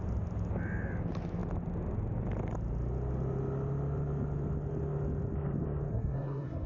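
Motor scooter cruising at a steady low speed: its small engine running with road and wind noise, the engine note holding a steady tone through the second half. A short high chirp about half a second in.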